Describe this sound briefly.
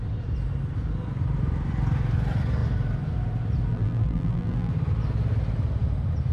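Street traffic.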